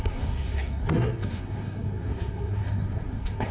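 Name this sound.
knock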